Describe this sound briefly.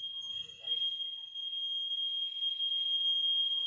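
Building fire alarm sounding continuously.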